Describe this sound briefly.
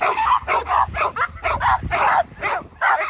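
American Pit Bull Terriers barking in quick, repeated barks.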